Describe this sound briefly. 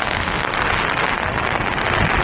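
Steady rushing of floodwater pouring through the Mactaquac Dam's open spillway gates into the churning river below.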